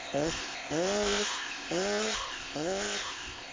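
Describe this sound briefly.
Husqvarna 340 two-stroke chainsaw engine running and being revved over and over.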